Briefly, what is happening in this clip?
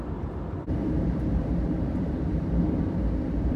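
Road and engine noise of a moving car heard from inside the cabin: a steady low rumble with a few faint clicks.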